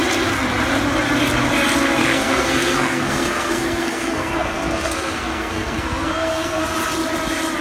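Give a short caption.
Several radio-controlled racing boats, including a yellow Pro Boat Recoil, running fast across the water.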